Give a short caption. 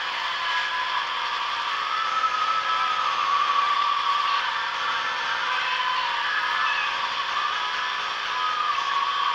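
Steady background noise of a vehicle repair workshop.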